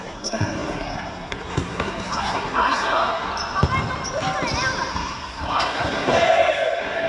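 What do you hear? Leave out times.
Futsal ball being kicked and bouncing on an indoor court, a few sharp thuds echoing in a large hall.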